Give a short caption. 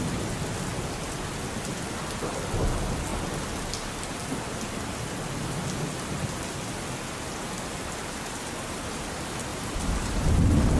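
Steady rain with thunder.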